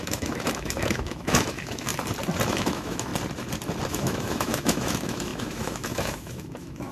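Plastic chip bag of kettle chips being opened and rummaged in, crinkling and crackling irregularly, dying down near the end.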